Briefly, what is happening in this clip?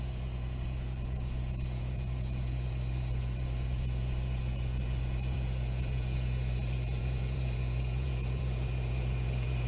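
Kubota U17 mini excavator's three-cylinder diesel engine running steadily as the machine tracks along and works its boom, hauling whole trees over the snow.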